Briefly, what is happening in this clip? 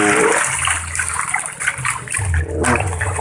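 Caged snubnose pompano (bawal bintang) thrashing and splashing at the surface as they snatch feed.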